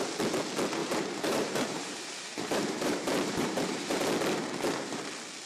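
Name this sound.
fireworks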